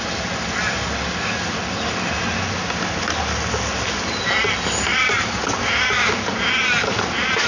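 A crow-like bird cawing: a run of about five short, harsh calls starting a little past halfway, with a few sharp clicks in among them.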